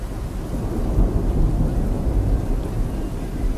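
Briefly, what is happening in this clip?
Heavy rain falling steadily with rolling thunder rumbling underneath.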